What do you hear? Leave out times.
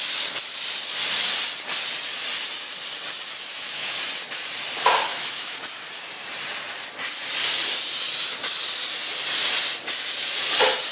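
Graco Merkur air-assisted airless spray gun hissing steadily as it sprays paint, run at 30 PSI pump air on a 45:1 ratio with 20 PSI atomizing air.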